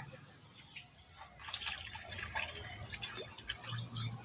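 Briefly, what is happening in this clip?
Steady, high-pitched chorus of insects droning without a break.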